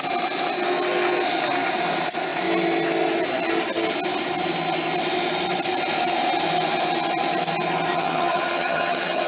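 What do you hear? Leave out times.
Garden-scale model train running on outdoor track.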